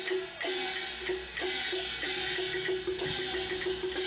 新興公園, Beitou District, Taipei City - Glove puppetry